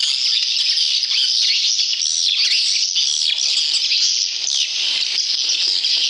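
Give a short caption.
Recorded swiftlet calls: many birds twittering and chirping in a dense, continuous, high-pitched chatter. It is the kind of 'main sound' recording used as a lure in swiftlet houses.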